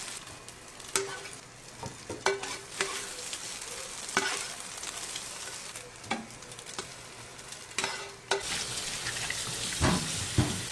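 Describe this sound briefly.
Food sizzling in a hot pan while it is stirred, with the knock and scrape of a utensil against the pan.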